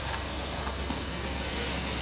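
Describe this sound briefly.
Steady low rumble of running vehicle engines under a broad hiss, with a few faint clicks.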